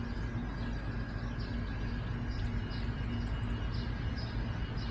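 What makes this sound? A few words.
bird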